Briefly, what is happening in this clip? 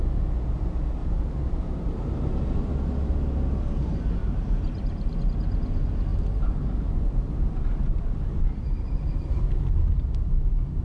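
Road and engine noise of a car driving along, heard from inside the cabin: a steady low rumble.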